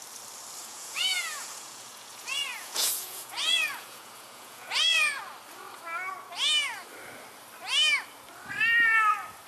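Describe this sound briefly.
A cat meowing over and over.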